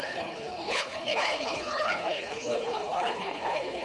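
Several people talking at once, adults and young children, with children's high voices rising above the chatter.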